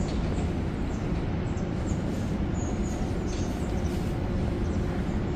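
Outdoor woodland ambience: a steady low background rumble with faint, brief bird chirps now and then.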